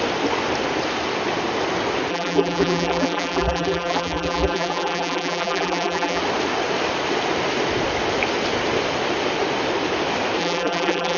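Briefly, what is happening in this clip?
Steady rushing of a fast river flowing past a rocky bank, with a brief sharp click late on.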